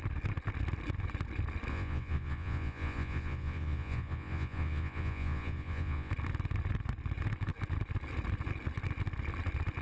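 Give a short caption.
Loud, steady, fluttering rumble of wind buffeting and handling noise on a handheld action camera's microphone as it is carried along at a walk or jog.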